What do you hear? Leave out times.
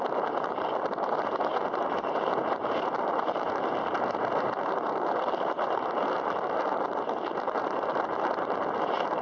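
Wind buffeting the microphone over choppy sea water washing against a kayak: a steady rushing noise.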